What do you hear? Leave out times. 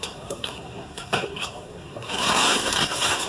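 A person chewing shrimp close to the microphone: faint, scattered wet mouth clicks and smacks.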